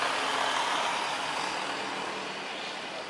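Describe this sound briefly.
Airbus A350's Rolls-Royce Trent XWB jet engines running at low power as the airliner taxis, a steady rushing hiss with a faint low hum.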